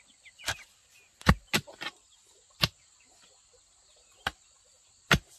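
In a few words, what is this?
knocking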